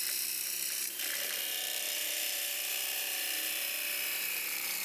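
Carbide-tipped turning tool cutting into wood spinning on a lathe: a steady hiss of shavings being sheared, over the lathe motor's hum.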